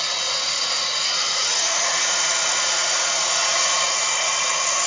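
Bosch angle grinder with a cutting disc running free at full speed before it enters the cut, a steady high whine.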